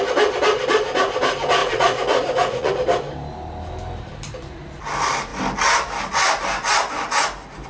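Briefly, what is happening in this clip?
Hand backsaw cutting dovetails in hardwood: four bursts of quick back-and-forth rasping strokes with short pauses between.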